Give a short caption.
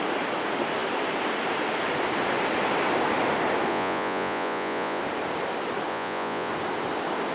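Surf breaking on a sandy beach: a steady, even rush of waves with no separate sounds standing out.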